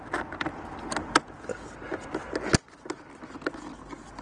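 Small metallic clicks and scrapes of a Torx screwdriver working the T20 bolts on an engine's air-filter housing cover, with one sharper click a little under three seconds in.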